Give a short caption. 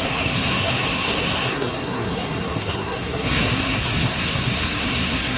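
Steady rush of wind and road noise while riding a road bicycle.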